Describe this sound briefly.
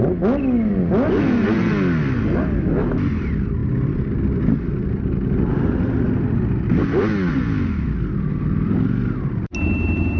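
Superbike engines.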